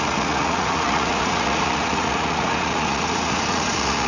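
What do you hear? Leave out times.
A motor running steadily, most likely the engine of the crane holding the van on its cables, under a steady outdoor noise.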